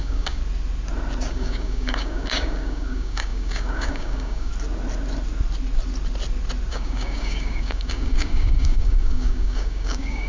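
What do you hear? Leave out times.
Light, irregular taps and scuffs of a foam ink blending tool dabbing black ink onto the edges of white cardstock letters, with soft paper handling rustle.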